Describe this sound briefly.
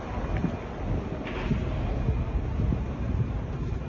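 Wind buffeting a phone microphone outdoors, a steady low rumble.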